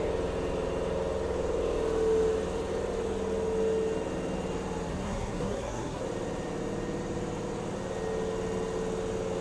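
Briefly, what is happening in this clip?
Hankyu commuter train standing at the platform with its doors open, its onboard equipment humming steadily.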